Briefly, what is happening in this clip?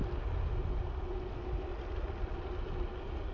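Wind rushing over the microphone and riding noise from a moving bicycle, with a heavy low rumble and a steady hum.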